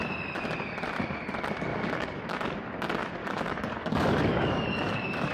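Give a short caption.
Mascletà firecrackers going off in rapid, continuous volleys of sharp bangs.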